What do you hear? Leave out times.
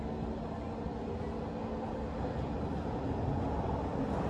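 Cabin noise of a Kawasaki C151 metro train running through a tunnel.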